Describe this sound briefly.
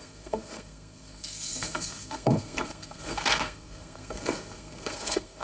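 Sheets of paper rustling and being handled, with a few sharp taps and knocks.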